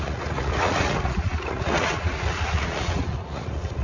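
Wind buffeting the microphone, with the rustle of a fabric car cover being pulled off a car.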